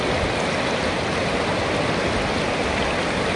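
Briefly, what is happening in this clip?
River rapids rushing steadily over a rocky, shallow riverbed.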